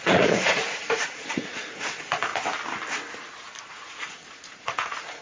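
American bulldog puppy moving on a parquet floor: one loud sudden sound about a quarter second in, then scattered light clicks and scuffs.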